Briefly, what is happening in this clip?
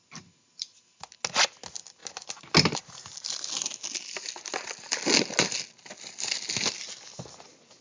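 Plastic card-pack and box wrapping crinkling and tearing as baseball card packs are opened, in irregular crackly spells with sharp taps of cards and cardboard being handled.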